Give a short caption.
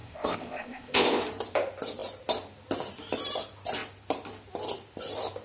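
Perforated steel spatula scraping and clanking against an aluminium kadai as a thick vegetable-and-sauce stir-fry is turned over, in repeated irregular strokes, with a light sizzle underneath.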